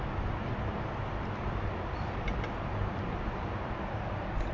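Steady cabin noise of a Boeing 747-8 airliner in cruise: a constant low rumble of airflow and engines. A couple of light clicks sound about halfway through and near the end.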